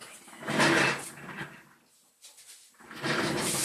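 Handling noise from paint cups and a stir stick: a short scrape about a second in, then a longer rustling scrape near the end.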